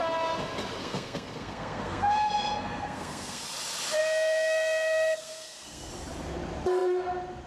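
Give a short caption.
A run of British diesel train horns.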